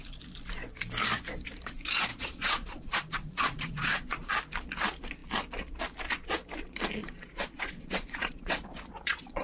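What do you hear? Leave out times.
Close-up eating sounds of crispy fried chicken and pickled radish being chewed.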